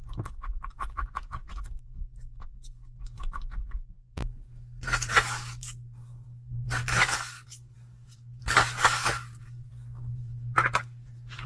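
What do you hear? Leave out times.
A silicone spatula stirring and scraping a thick, wet paste of face powder and liquid in a glass bowl, with dense fine clicky, sticky scrapes that come in stirring spells.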